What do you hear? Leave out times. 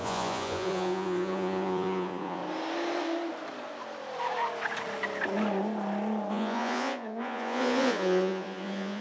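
Nissan R35 GT-R's twin-turbo V6 revving hard at racing speed, its pitch climbing and dropping again and again through gear changes.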